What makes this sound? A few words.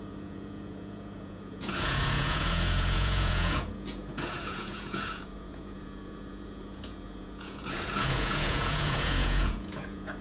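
sewing machine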